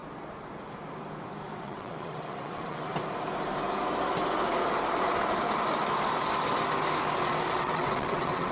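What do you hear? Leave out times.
Class 168 diesel multiple unit 168321 drawing slowly past, its underfloor diesel engines running steadily under wheel and rail noise.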